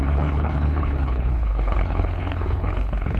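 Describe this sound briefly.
Motorcycle engines running steadily.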